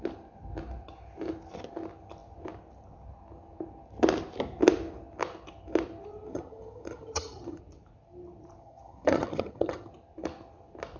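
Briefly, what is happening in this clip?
Biting and crunching on pieces of dry clay, a series of crisp crunches.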